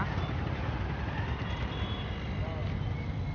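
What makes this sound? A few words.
motorcycle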